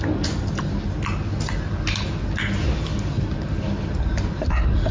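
A toddler chewing corn kernels from the cob: small, sharp mouth clicks and smacks, irregularly spaced, a few a second, then a dull bump near the end.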